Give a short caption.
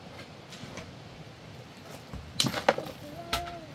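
A spade digging into a pile of dirt and stones and tipping it into a wheelbarrow: scattered scrapes and knocks.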